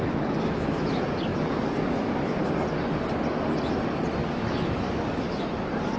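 Steady city plaza ambience: a constant rush of traffic noise, with short high bird chirps scattered through it.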